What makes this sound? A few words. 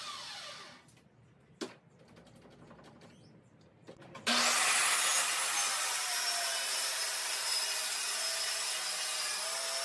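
circular saw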